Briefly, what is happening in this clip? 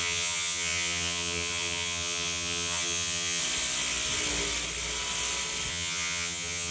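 Homemade slotting saw driven by an electric motor, running continuously while wooden ties are pushed through it to cut the grooves for the rails.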